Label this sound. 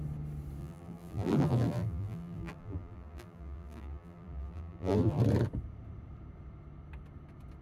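truck engine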